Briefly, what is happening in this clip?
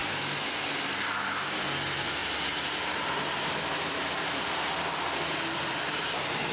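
High-pressure washer spraying water over a car's body, a steady hiss of spray.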